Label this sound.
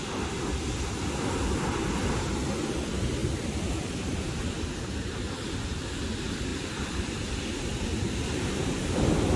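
wind and surf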